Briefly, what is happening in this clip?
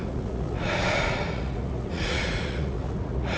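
Deep, forceful Wim Hof power breathing.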